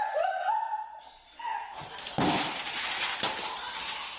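High-pitched gliding vocal sounds for the first two seconds. Then packing paper and cardboard rustle as a flat-pack box is unpacked, with a sharp knock about two and a half seconds in.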